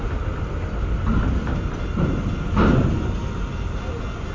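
Intercity coach's diesel engine rumbling low as the coach creeps up a steel loading ramp onto a ferry's vehicle deck, with a few short thumps about one, two and two and a half seconds in.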